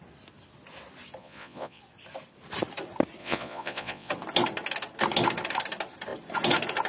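Bajaj CT100's single-cylinder engine being kicked over with its spark plug out and held against the engine, a check for spark. Scattered clicks at first; from about two seconds in, repeated bursts of rapid clicking and mechanical rattle.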